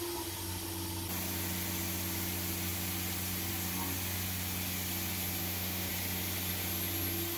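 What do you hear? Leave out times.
CNC machining center milling steel with a five-insert Palbit Tetrafeed high-feed roughing cutter. A steady machine hum runs under a constant hiss of cutting.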